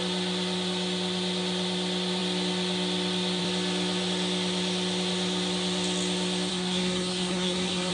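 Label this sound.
woodworking machine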